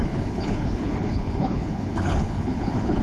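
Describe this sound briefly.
Konstal 105Na tram running across street track at a junction.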